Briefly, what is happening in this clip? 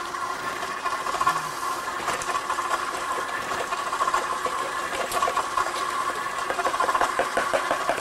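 KitchenAid stand mixer motor running steadily on low, driving the ice cream maker attachment's dasher.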